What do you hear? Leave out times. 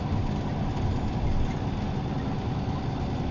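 Scania OmniLink CL94UA city bus running with a steady low engine drone.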